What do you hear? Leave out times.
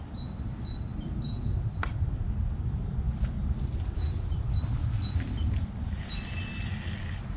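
Wind rumbling on the microphone.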